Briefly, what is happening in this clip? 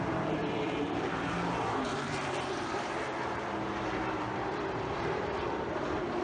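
A field of oval-track race cars running at speed, several engines sounding at once with their pitches shifting up and down as cars pass close by the grandstand and carry on around the track.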